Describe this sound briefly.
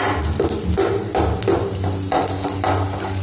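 A steel spoon stirring and scraping in a stainless steel pan, with frequent sharp clinks of metal on metal, while mustard seeds, urad dal, garlic and ginger sizzle in hot oil for a tempering.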